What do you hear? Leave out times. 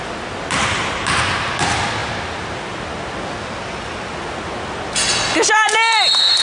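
Basketball dribbling and sneakers squeaking on a hardwood gym floor during play, with scattered shouts from players and spectators.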